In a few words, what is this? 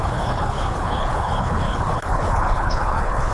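cricket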